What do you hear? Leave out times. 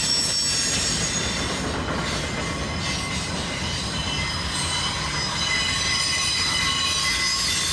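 BNSF intermodal freight train of trailers on flatcars rolling past steadily. Its wheels squeal with several high, steady tones over a low rumble.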